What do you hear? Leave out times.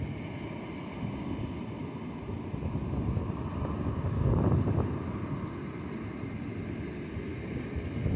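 Strong onshore wind buffeting the microphone over breaking surf.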